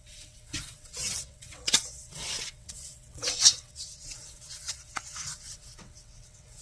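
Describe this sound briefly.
Small sheet of paper being creased and folded by hand into a 3D origami unit.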